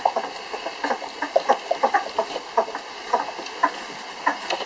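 Eleven-day-old Belgian Malinois puppies nursing on their mother: a string of short, irregular squeaks and suckling noises, several a second.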